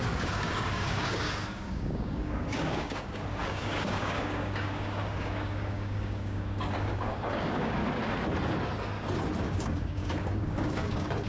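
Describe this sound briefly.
A tall sheet-metal cabinet scraping and sliding across a steel pickup bed, with repeated knocks and clanks as it is shoved toward the tailgate.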